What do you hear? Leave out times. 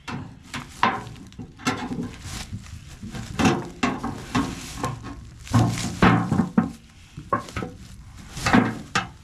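Irregular metallic clanking and knocking, a tin can being worked with a tool, the strikes coming at uneven intervals.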